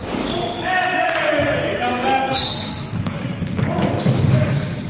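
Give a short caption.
Live basketball game sound in a large gym: players' voices, with a basketball bouncing on the hardwood floor, in a hall echo. The sound changes abruptly at several edit cuts.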